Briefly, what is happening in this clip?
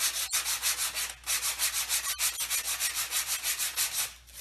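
Hand sanding with a sanding block on wood veneer.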